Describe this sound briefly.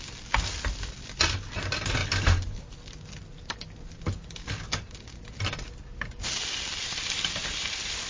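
Stir-frying in a steel wok.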